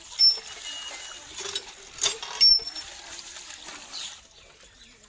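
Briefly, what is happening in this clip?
Water splashing and pouring as raw rohu fish pieces are rinsed in a perforated aluminium bowl under a hand pump, with sharp knocks and clinks throughout.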